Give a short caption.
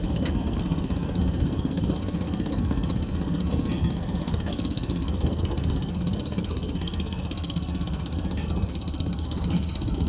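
A boat engine running steadily, heard from on board, with wind and water noise.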